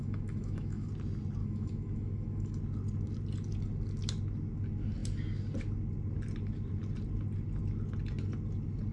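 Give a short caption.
Someone eating close to the microphone: scattered small clicks and crunches of chewing over a steady low hum.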